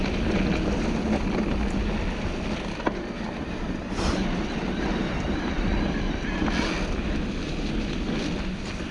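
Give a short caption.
Mountain bike being ridden along a trail: steady wind buffeting the microphone over a low rumble, with a few knocks from the bike.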